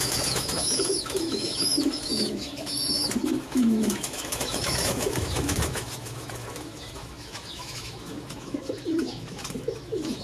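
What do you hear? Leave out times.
Caged domestic meat pigeons cooing: short, low, repeated coos through the whole stretch.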